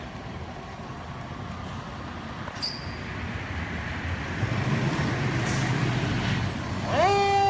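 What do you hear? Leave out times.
Fire engine pulling out.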